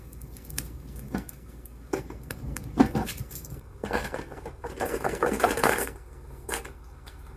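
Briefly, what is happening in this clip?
Scattered light clicks and taps of hands and utensils working bread dough on a metal tray.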